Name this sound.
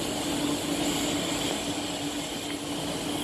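spray gun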